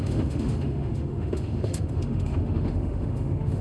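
Truck engine and road noise heard from inside the cab while driving at low speed, a steady low drone.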